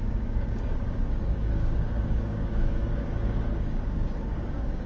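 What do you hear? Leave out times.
Car engine and tyre noise heard from inside the cabin while driving slowly.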